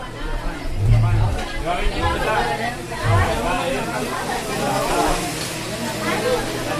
Socorro, Santander, Plaza de Mercado
frutas, verduras, jugos